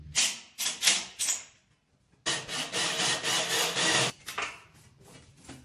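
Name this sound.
drill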